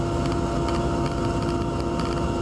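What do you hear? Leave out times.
Aircraft engine noise heard inside the cabin: a steady, loud drone with several held tones.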